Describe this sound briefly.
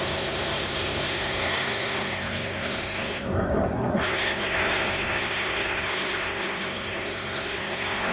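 Compressed-air paint spray gun hissing in long bursts as it sprays paint onto a wall.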